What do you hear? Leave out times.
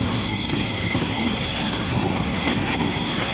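Night insects such as crickets chirring in a steady, even high drone, over low rustling from moving through grass, with a couple of faint clicks.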